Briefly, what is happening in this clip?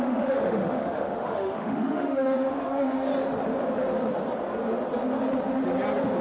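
People's voices calling out in a large sports hall in long calls held at a steady pitch, over a background of crowd noise.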